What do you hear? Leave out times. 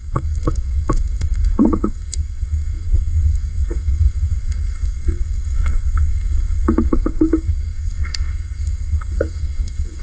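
Water sloshing and splashing as someone moves through shallow water, over a steady low rumble, with scattered clicks and knocks.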